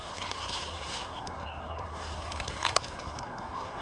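Soil crumbling and onion leaves rustling as a clump of spring onions is pulled up from dry ground by hand, with a single sharp click about three seconds in.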